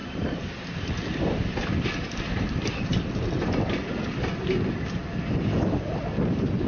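A rake of LNER passenger coaches rolling past close by: a steady rumble of wheels on the rails with irregular clicks and knocks from the wheels and running gear.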